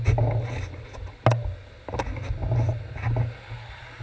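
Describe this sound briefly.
Road traffic passing through an intersection on damp streets.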